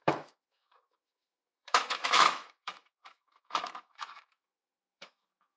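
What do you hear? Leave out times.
Plastic top cover of a Poulan chainsaw being worked loose, lifted off and set down on a wooden workbench: a scatter of short clicks and knocks.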